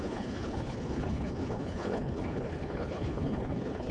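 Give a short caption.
Heritage electric tram running along the track.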